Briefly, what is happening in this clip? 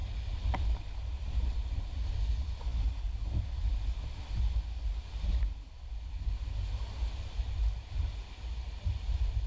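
River rapids rushing and splashing around a raft, with wind and water buffeting the camera microphone in a heavy low rumble.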